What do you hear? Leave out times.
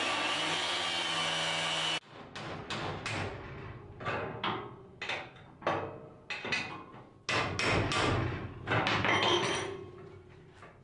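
Angle grinder with a thin cutting disc cutting through wrought iron scrollwork.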